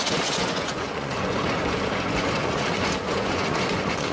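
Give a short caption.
Old car heard from inside the cabin while driving on a cracked concrete road: loud, steady engine and tyre noise with a few sharp knocks from bumps.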